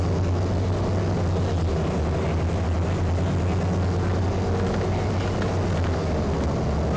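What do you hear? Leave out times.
City bus engine and road noise from inside the moving bus, a loud, steady low drone.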